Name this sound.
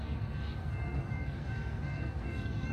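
diesel locomotive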